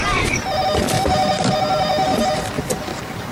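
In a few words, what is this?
telephone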